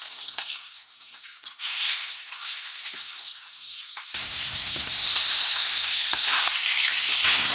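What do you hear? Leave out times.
Turmeric-coated snakehead fish pieces sizzling loudly in hot oil in a black iron kadai, turned with a metal spatula.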